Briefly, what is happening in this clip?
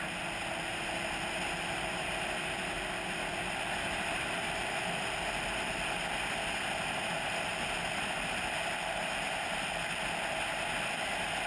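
Steady wind and road noise from a vehicle travelling at road speed, with a faint engine drone underneath.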